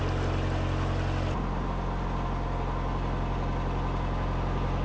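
Narrowboat engine running steadily while the boat cruises, an even low hum whose tone changes slightly about one and a half seconds in.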